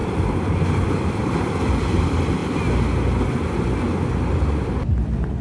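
Wake waves from a passing boat breaking and washing over a pebble shore, a steady rushing wash. It cuts off suddenly about four and a half seconds in, leaving quieter open-air sound.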